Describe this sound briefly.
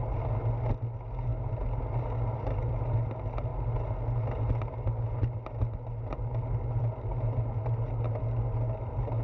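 Bicycle rolling fast over a concrete sidewalk, picked up through a handlebar-mounted GoPro: a loud, steady low rumble of road vibration and wind. A few short knocks come as the tyres cross joints in the concrete slabs.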